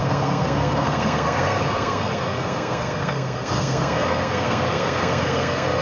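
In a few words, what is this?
truck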